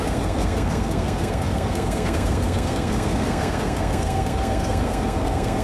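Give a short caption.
Diesel locomotive running along the line, heard from its cab with the side window open: the engine's steady drone and the rumble of wheels on rails.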